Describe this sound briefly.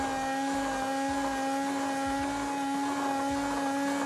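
Hand blender motor running steadily with a constant whine, blending melted chocolate to break up the last lumps and make it smooth.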